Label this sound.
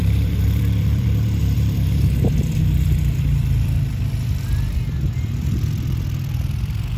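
car engine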